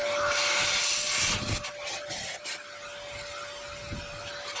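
Vacuum cleaner running with a steady whine, its hose nozzle sucking at the top of an engine cylinder bore. The rush of air drops off about two seconds in, and there is crackling and rustling as masking tape is pulled out of the bore.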